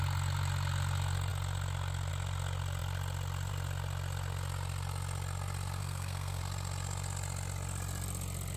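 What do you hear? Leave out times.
Swaraj 843 XM tractor's three-cylinder diesel engine running steadily under the load of a heavy disc harrow, holding its revs without dropping. It has the whistling note typical of a Swaraj engine.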